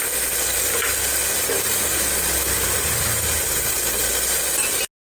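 Onion-tomato masala frying in oil in an aluminium pressure cooker, a steady sizzle with freshly added ground spices on top, during the bhuna stage before the taro goes in. A few light clicks, and the sound cuts off suddenly near the end.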